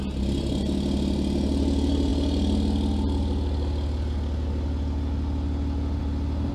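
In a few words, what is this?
truck engine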